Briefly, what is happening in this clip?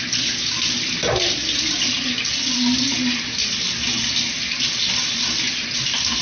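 Bathroom sink tap running in a steady stream while hands splash water up onto a face, with irregular splashes throughout.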